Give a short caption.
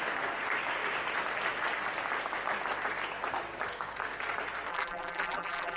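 Audience applauding at a figure skating competition.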